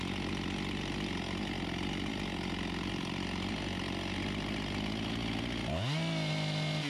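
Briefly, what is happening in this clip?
Husqvarna 257 two-stroke chainsaw idling while its freshly rebuilt carburetor's low-speed screw is adjusted.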